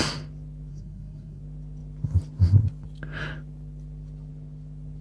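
A man's breath and small mouth noises: a short hissy exhale at the start, then brief murmured sounds and another breath a little after two seconds, over a faint steady hum.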